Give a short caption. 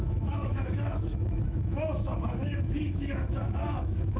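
Indistinct, muffled voices talking over a loud, steady low rumble.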